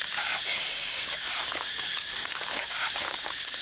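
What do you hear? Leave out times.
Bare hands rubbing a thick, wet chili-paste marinade over the skin of a whole raw turkey: a run of quick sticky squelches and slaps.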